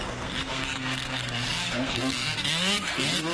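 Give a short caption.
Dirt bike engine heard from a camera mounted on the bike while riding a motocross track, over a steady rush of wind noise.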